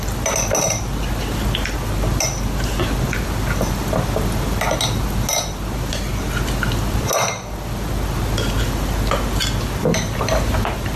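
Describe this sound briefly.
An opened tin can clinking and scraping against a wire-mesh sieve and glass bowl as canned tuna is pushed out to drain its brine.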